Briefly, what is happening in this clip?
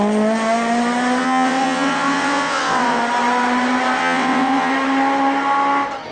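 Škoda Felicia hill-climb race car engine at full throttle.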